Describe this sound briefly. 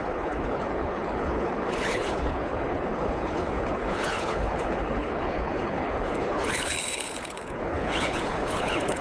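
Steady rushing of wind on the microphone and water at the bank, with scattered clicks and rustles from handling a baitcasting rod and reel while playing a cherry salmon.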